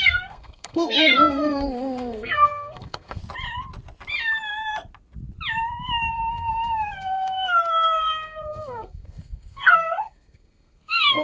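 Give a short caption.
Domestic cat meowing over and over.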